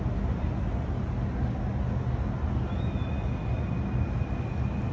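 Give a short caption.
Steady low rumble of distant engines and city traffic.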